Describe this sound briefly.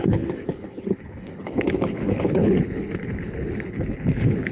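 Electric mountain bike riding over a rough trail: tyre rumble and rapid knocks and rattles from the bike over bumps.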